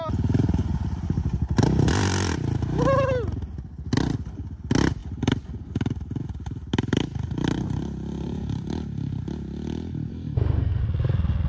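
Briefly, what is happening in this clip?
Honda sport quad's engine under throttle during a wheelie. It opens with a run of clattering knocks and thumps.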